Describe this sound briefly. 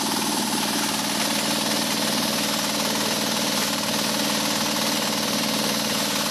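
JF 50 Maxxium forage chopper running loud and steady, chopping whole green corn plants into silage as they are fed in by hand.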